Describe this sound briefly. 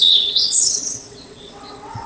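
European robin singing: short phrases of high, thin, quickly changing notes separated by pauses.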